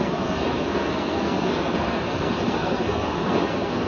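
Steady running noise of an Indian Railways general-class passenger coach on the move, heard from inside the coach.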